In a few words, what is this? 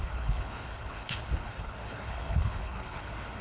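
plastic model kit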